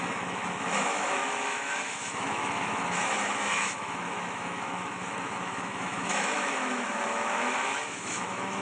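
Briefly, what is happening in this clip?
Small petrol engine running a forage chopper at high throttle.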